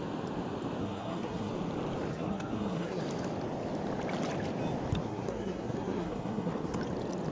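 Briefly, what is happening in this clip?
Steady rush of flowing river water, with scattered short splashes and clicks as a hooked fish is played at the surface.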